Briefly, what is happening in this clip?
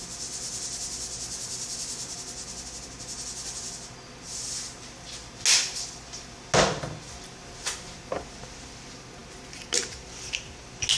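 Kitchen handling sounds: a few separate sharp clicks and knocks of utensils.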